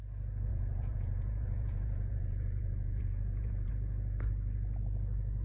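A steady low mechanical hum, like an engine running, holding an even level throughout, with one faint soft crunch about four seconds in.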